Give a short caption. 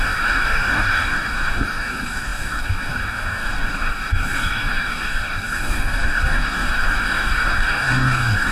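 Steady rush of water and wind around a 49er skiff sailing under spinnaker at about four to five knots.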